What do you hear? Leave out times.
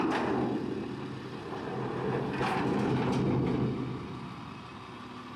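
Diesel engine of a 1999 Crane Carrier garbage truck with an Impac CSL side-loading body, running steadily and revving up under the load of the hydraulics as the automated arm and packer work.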